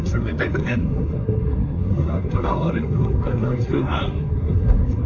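Steady low road and engine rumble inside the cabin of a Maruti Suzuki Ciaz diesel sedan driving at speed, under men talking.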